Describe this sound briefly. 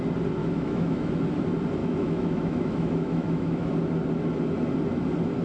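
Matterhorn Gotthard Bahn electric cog-railway train running on the rack section: a steady, loud drone of the drive motors and cogwheel gearing with rail noise, holding a constant pitch.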